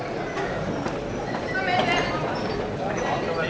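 Indistinct chatter of many spectators in a sports hall, several voices talking at once, with occasional light knocks.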